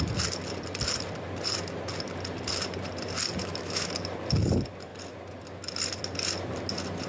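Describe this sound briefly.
Plastic gear cube being turned quickly by hand, its gears and pieces clicking and rattling. A few dull thumps and three short low hums come through.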